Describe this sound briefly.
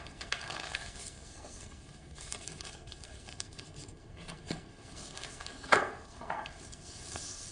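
Paper rustling and being handled, with a pen writing on paper as a document is signed at a desk.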